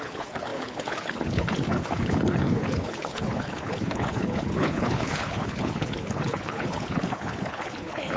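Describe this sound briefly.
Marmot Cave Geyser's hot spring pool pulsing and splashing at full pool.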